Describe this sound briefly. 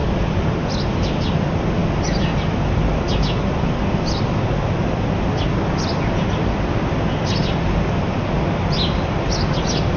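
Steady low hum and hiss of a hotel ventilation system, with birds chirping over it.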